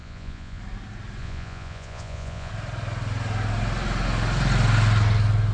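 A motor vehicle's engine running close by, growing steadily louder and loudest about four and a half seconds in, as if approaching and passing.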